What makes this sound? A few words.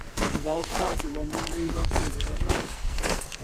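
footsteps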